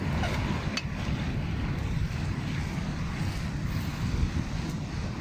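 Wind blowing steadily across the microphone, with surf washing behind it and a single light click about half a second in.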